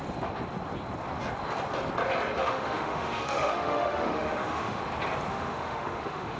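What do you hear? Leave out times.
High-reach demolition excavator running steadily under load while its hydraulic crusher jaws chew into reinforced concrete, with scattered sharp cracks of breaking concrete.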